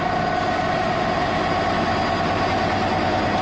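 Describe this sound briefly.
A GB Railfreight Class 66 diesel freight locomotive, with its EMD two-stroke V12, passes close by hauling a long train of hopper wagons. The wagons' wheels rumble steadily along the rails, with steady high-pitched tones over the rumble.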